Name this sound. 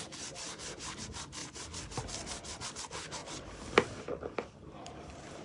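drawing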